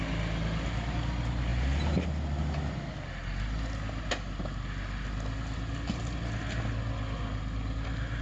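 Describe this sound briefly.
Jeep Wrangler TJ's 4.0-litre straight-six engine running at low revs while crawling up rock steps, its revs shifting a few times. A few sharp knocks cut through it.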